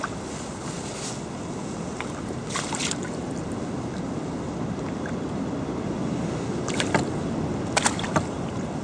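A mirror carp splashing in a landing net at the water's surface: several brief splashes, one at the start, one around two and a half seconds in and two near the end. They sit over a steady low rumble of wind on the microphone.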